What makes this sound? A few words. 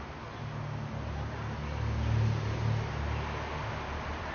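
dog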